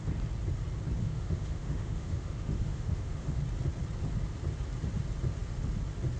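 Heavy rain on a moving car, heard from inside the cabin as it drives through a flooded street: a steady low rumble with an even hiss of rain and water over it.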